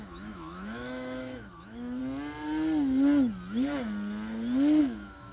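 Scorpion A-3017 brushless electric motor on 6s spinning a 13x6 propeller on an RC aerobatic plane, its whine rising and falling quickly with sharp throttle changes during manoeuvres. It is loudest about three and four and a half seconds in, then settles to a steadier, quieter tone near the end.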